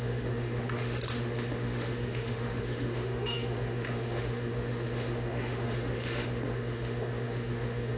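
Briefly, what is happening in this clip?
Close-up eating sounds: wet chewing, lip smacks and squishy mouth clicks as a person bites and chews food held in her fingers, over a steady low hum.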